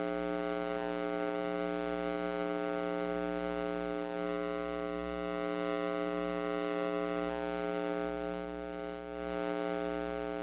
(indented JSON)
{
  "title": "244台灣新北市林口區運動公園 公車站牌 - 公車站牌電磁波",
  "date": "2021-08-20 11:56:00",
  "latitude": "25.07",
  "longitude": "121.38",
  "altitude": "253",
  "timezone": "Asia/Taipei"
}